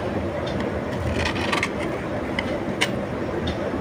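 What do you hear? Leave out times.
Metal knife scraping and clicking against an aluminium idli stand plate as steamed idlis are prised loose, in short scattered scrapes and light taps.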